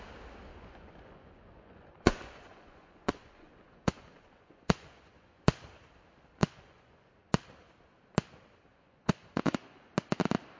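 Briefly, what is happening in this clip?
Fireworks display.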